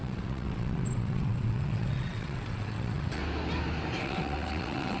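Street ambience: a steady low engine hum from road traffic with people talking in the background. About three seconds in it changes abruptly to the chatter of a crowded outdoor eating area.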